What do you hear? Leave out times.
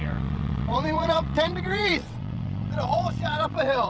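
Can-Am Maverick X3 turbo side-by-side driven hard.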